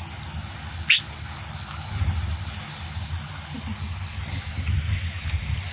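Insects chirping in an even pulsing rhythm, about two pulses a second, over a faint low rumble. A single brief, sharp, high squeak about a second in is the loudest sound.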